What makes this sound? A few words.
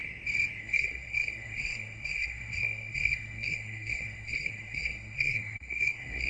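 cricket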